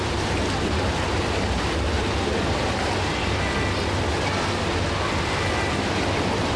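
Steady echoing noise of an indoor swimming pool hall: water churned by swimmers mixed with indistinct faraway voices.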